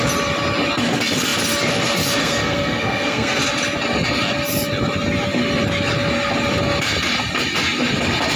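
Express passenger train running through a station without stopping, heard from on board: a steady rush and rumble of wheels on rail, with a few clacks over rail joints and points. A thin steady tone runs underneath and stops about six and a half seconds in.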